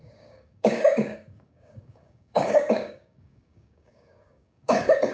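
A girl coughing three times, a couple of seconds apart, each cough a short loud burst.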